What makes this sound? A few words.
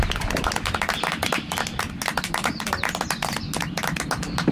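taps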